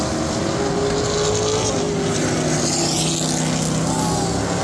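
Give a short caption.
Engines of a pack of hot rod stock cars racing on a short oval track. The engine notes rise and fall as the cars accelerate down the straights and lift through the turns.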